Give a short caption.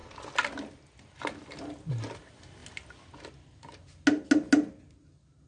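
Wooden spoon stirring mussels, prawns and clams in a stainless steel pot: scattered clicks and knocks of shells and spoon against the pot.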